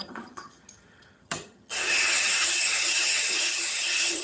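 Steady hiss of compressed air from a blow gun, coming on about two seconds in after a short knock.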